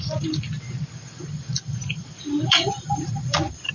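Scattered soft clicks and ticks, with one sharp click about two and a half seconds in, over a steady high-pitched hum.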